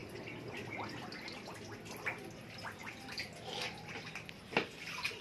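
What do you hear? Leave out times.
Water sloshing and splashing as an otter bathes in shallow water.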